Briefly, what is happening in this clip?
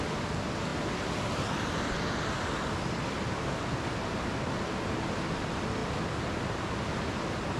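Steady rushing of a fast-flowing river's rapids, a constant dense roar of water.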